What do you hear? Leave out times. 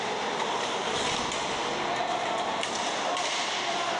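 Ice hockey play on the rink: a steady scraping hiss of skates and arena hubbub, broken by sharp clacks of sticks, puck and boards.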